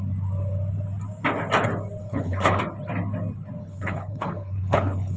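Komatsu PC200 long-arm excavator's diesel engine running steadily under load, with a string of short knocks and clatters from about one and a half seconds in.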